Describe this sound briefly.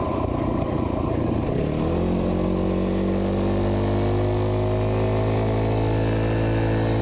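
Small motorbike engine of a minibike, pitbike or moped being ridden.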